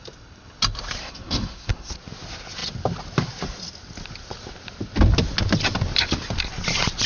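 Handling noise inside a car: irregular clicks and knocks as the camera is moved about, with a louder thump about four and a half seconds in as the car door is opened.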